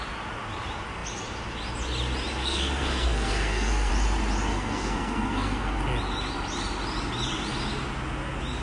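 Small birds chirping in quick runs of short high notes over steady outdoor ambience, with a low rumble that swells in the middle.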